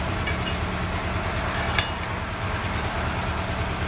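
Pickup truck engine idling steadily, with a single sharp click about two seconds in.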